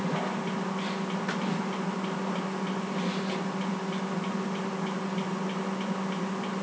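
Steady low electrical hum with a faint, regular ticking over it.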